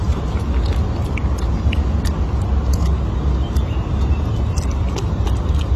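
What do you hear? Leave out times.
A macaque chewing and picking at crumbly hard-boiled egg close to the microphone: scattered small irregular clicks over a steady low rumble.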